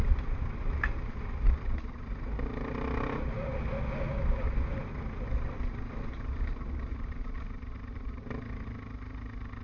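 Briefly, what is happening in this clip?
Yamaha TT-R250 trail bike's single-cylinder four-stroke engine running on a dirt-track descent.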